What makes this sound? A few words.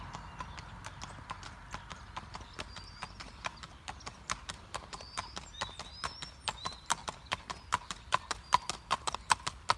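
horse hooves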